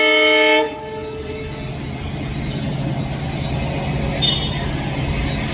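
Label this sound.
diesel locomotive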